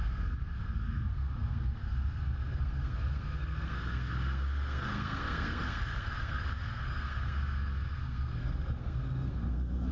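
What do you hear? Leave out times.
Sprint car's engine driven hard on a circuit, heard from a bonnet-mounted camera. It pulls up through the revs several times.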